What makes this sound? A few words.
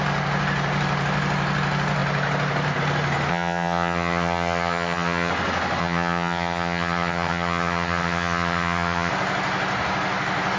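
motorcycle engine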